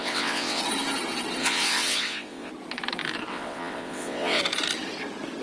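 A coin on a hard tabletop: a single click, then twice a quick run of rapid rattling clicks, about three seconds in and again near five seconds, as the coin clatters down flat.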